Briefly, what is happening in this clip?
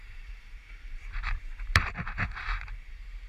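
Off-road vehicle riding a rough trail, heard as a steady low rumble.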